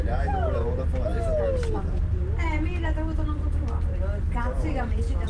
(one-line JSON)
{"title": "Zona Industriale, Porto Nuovo, Trieste, Italy - outside cafe ambience", "date": "2013-09-09 16:50:00", "description": "coffee break in a cafe at Zona Industriale, Porto Nuovo, an area with many small businesses, stores and warehouses.\n(SD702, DPA4060)", "latitude": "45.63", "longitude": "13.78", "altitude": "1", "timezone": "Europe/Rome"}